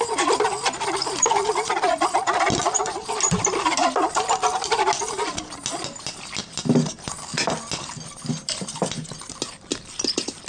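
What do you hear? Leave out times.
Found objects played in a free improvisation.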